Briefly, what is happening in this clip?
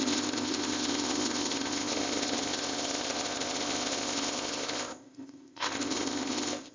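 Embroidery machine running at speed, stitching gold cord onto fabric: a loud, steady mechanical clatter with a constant hum.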